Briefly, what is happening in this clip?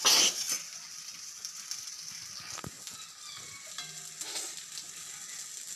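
Spiced cubes frying in oil in a metal kadai, sizzling steadily while a wooden spatula stirs and scrapes them against the pan.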